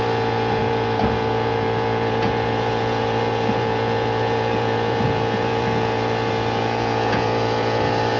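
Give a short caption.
Steady hum with a few faint clicks and taps from a locking C-clamp being handled and fitted to a steel angle bar.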